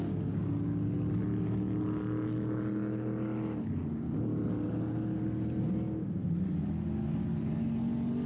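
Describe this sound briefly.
Ultra4 off-road racing buggy's engine revving hard, its pitch climbing and dropping again and again as the throttle is worked over the jumps of a dirt course.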